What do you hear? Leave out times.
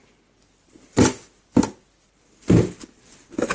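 Cardboard shipping box and its packing being handled: a series of about six short knocks and crackles, with brief scrapes between them.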